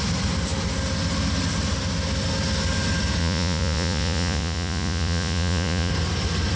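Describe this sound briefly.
Amtrak passenger train rolling slowly past, its cars moving over the rails while the diesel engines of its GE P42DC Genesis locomotives run with a steady low hum.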